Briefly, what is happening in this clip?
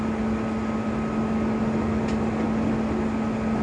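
Cabin running sound of a JR East 205 series 600 electric multiple unit cruising: steady rumble of the wheels on the rails under a constant low hum.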